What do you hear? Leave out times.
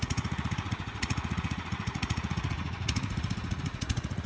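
Lawn mower engine running steadily close by.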